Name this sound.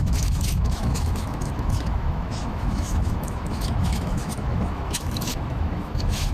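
foil wrapper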